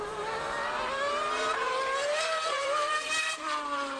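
Engines of a Mercedes Formula One car and a Yamaha R1M superbike at racing speed. The pitch climbs under acceleration, then falls steadily from about three and a half seconds in.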